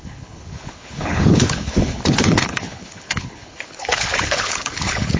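Water sloshing and splashing close by in irregular surges, with small knocks and clicks over it.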